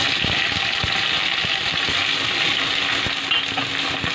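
Chopped onions sizzling in hot oil in a kadhai. The sizzle starts suddenly as the onions go in, then holds as a steady, loud frying hiss, with a few light clicks.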